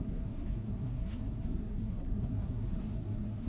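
A pen writing on lined notebook paper: many short scratchy strokes as a math expression is written out, over a faint steady hum.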